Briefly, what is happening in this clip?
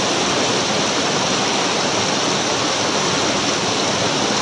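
Mountain stream running over rocks in shallow rapids: a steady, unbroken rush of water.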